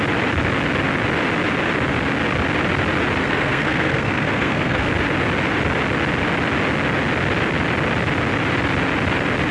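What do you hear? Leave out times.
Harsh noise wall: a loud, dense wall of distorted noise that holds steady without a break or change, heavy in the lows and mids with little treble, and a few steady low tones buried in it.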